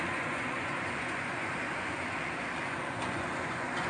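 Hot-mix asphalt drum-mix plant running: a loud, steady mechanical din with a faint steady hum through it.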